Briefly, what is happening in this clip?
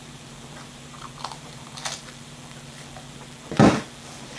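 A person biting into and chewing a piece of dry pizza crust.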